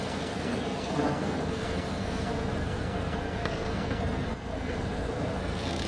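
Boat engine running steadily, a continuous low hum with a fixed pitch. A brief hiss rises near the end.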